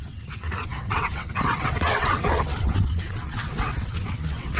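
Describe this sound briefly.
Dogs heard up close.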